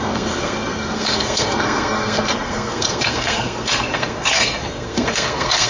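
Footsteps outdoors: a series of irregular sharp snaps and clicks, the loudest nearly four and a half seconds in, over a faint low hum that fades out about two and a half seconds in.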